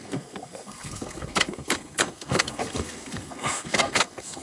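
Irregular knocks and slaps around a small boat drifting at sea: water slapping against the hull and loose gear knocking, with no engine running.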